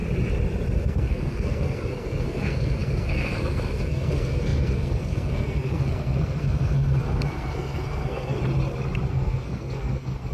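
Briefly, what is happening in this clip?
Hi-rail pickup trucks running along the railroad track, a steady low engine hum with road-and-rail noise.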